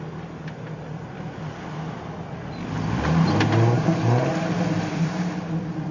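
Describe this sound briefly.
Jeep Wrangler engine revving through a muddy water hole.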